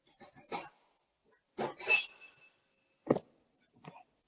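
A few light clicks, then a sharp metallic clink that rings briefly about two seconds in, and a dull knock about a second later: kitchen utensils knocking against a stainless steel pot.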